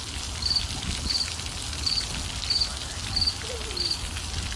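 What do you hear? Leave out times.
Water spattering and dripping like rain on a hard surface.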